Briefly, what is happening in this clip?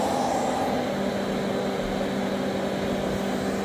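Simplicity upright vacuum cleaner running on a rug, a steady motor hum with a high whine that grows louder and softer as it is worked.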